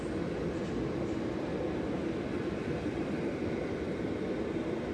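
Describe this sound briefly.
A PKP Intercity passenger train hauled by an EU160 (Newag Griffin) electric locomotive rolls past, its coaches rumbling steadily over the rails.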